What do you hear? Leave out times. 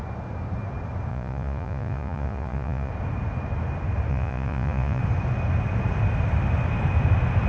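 Boeing 747-400F freighter's four jet engines at takeoff thrust during the takeoff roll.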